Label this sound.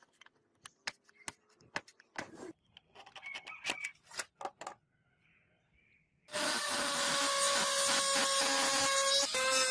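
rotary tool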